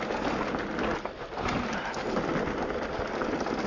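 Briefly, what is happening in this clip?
Mountain bike riding fast down a dirt singletrack: a steady rumble of tyres on dirt and stones, the bike rattling, and wind buffeting the handlebar camera's microphone, with a few sharp knocks from bumps in the trail.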